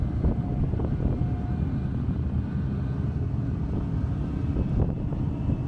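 Quad bike's engine running steadily as it rides along a gravel road, with wind rumble on the microphone.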